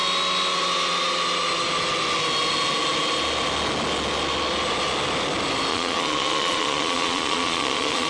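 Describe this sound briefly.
Octocopter's electric motors and propellers running in flight, a loud steady whirring whine.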